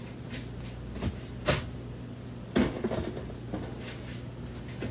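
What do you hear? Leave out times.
Handling noise of an IKEA SOCKER mini greenhouse, its steel frame and clear plastic panels clacking and knocking as the roof panel is opened and plant pots are moved in and out, with rustling between.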